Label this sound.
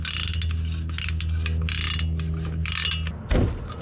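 ratchet wrench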